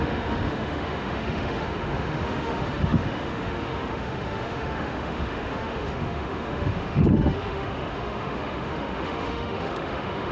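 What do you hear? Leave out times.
Airbus A320 with IAE V2500 turbofans heard on final approach and landing: a steady jet roar with a faint engine whine. Two low thumps hit the microphone.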